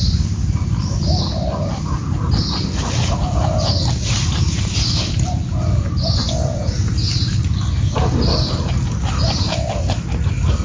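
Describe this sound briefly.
Porcupine eating fruit: a steady run of small crunching clicks.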